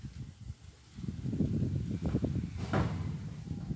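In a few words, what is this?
wind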